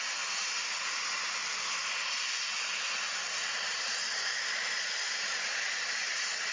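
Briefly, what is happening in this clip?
UH-60JA helicopter's turbine engines running on the ground during start-up: a steady high whine over a loud rushing hiss, unchanging throughout.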